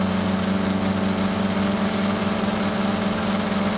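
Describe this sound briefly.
DJI Phantom quadcopter's motors and propellers humming steadily, heard from the camera on board, with a thin high whine above the hum.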